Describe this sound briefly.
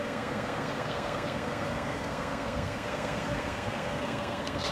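Steady background hum of city traffic.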